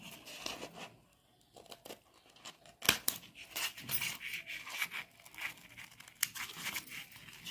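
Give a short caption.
Pink-handled scissors cutting through white drawing paper: a run of short snips at an irregular pace, with brief pauses as the sheet is turned.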